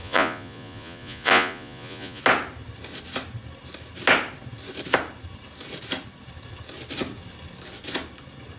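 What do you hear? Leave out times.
Kitchen knife slicing a red onion into rings on a plastic cutting board.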